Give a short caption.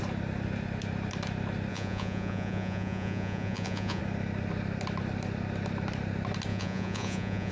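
Light plastic clicks of a thumb pressing the buttons of an Aiwa RX308 cassette walkman, scattered over a steady low hum.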